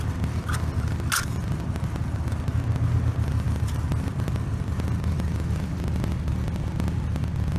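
Steady low wind rumble on the microphone, with one sharp metallic click about a second in, and a fainter one just before it, as a folding knife's blade cuts a thin aluminium drink can.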